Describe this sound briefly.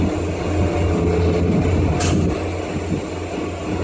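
Multiple tie tamper working: its diesel engine runs with a steady low drone while the tamping units vibrate and rattle into the ballast.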